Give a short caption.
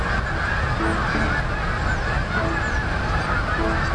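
A large flock of geese honking continuously, many calls overlapping into a steady clamour, over a steady low rumble.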